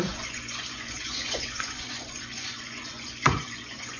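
Steady trickle of water from an aquarium, with a single sharp knock about three and a half seconds in.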